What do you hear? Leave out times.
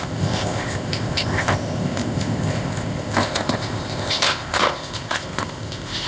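Skateboard on concrete: wheels rolling, broken by repeated sharp clacks of the tail popping and the board slapping down on the pavement during nollie 360 shove-it attempts.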